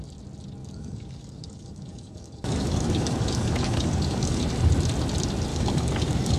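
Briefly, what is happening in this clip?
Thunder rumbling and dying away over faint rain.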